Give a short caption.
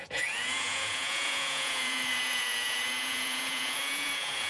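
Clicks and rattles of metal parts and locking pliers being handled.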